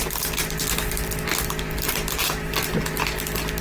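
Wrapper of a hockey card pack crinkling in the hands as it is handled to open it, a run of irregular soft crackles.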